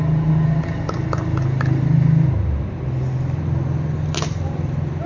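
A cricket ball struck once by a bat, a single sharp crack a little over four seconds in, over a steady low hum.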